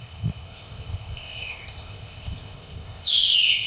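A loud, high-pitched animal call that glides down in pitch about three seconds in, after a fainter short call near the middle, over a low steady rumble.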